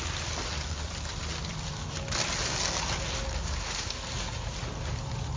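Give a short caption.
Plastic bags and bubble wrap rustling and crinkling as hands dig through a dumpster of trash, over a steady low rumble.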